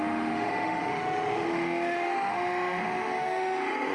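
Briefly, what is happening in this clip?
Yamaha R1's inline-four engine running on a chassis dyno.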